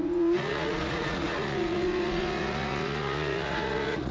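Pickup truck's engine heard from inside the cab. It is pulled hard under heavy throttle from about half a second in: the revs climb, dip briefly, then climb again. The throttle lifts shortly before the end.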